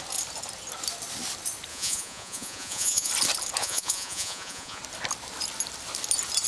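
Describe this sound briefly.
Two dogs play-wrestling: mouthing and snuffling at each other's faces, with many short clicks and clinks and an occasional faint whimper.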